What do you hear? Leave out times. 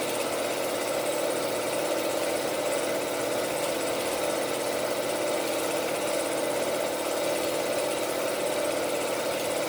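16mm film projector running, a steady mechanical whir with a fast, even ticking of the film transport.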